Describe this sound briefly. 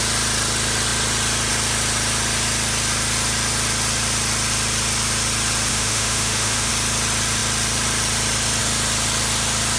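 Generac 2500 PSI pressure washer running steadily under load, with the hiss of its high-pressure spray striking concrete from the wand's nozzle.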